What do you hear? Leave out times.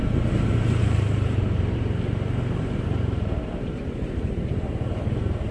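Motorcycle engine running as the bike rides along, with road and wind noise.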